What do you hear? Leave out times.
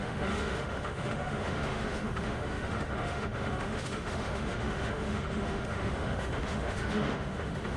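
Running gear of the Shay geared steam locomotive SL-31 in motion: the lineshaft pinions meshing with the bevel gears on the truck wheels, and the wheels rolling on the rails. A steady rumble with a dense clatter.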